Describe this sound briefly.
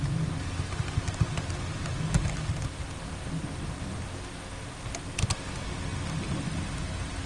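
Computer keyboard typing: scattered, irregular key clicks over a steady background rumble and hum.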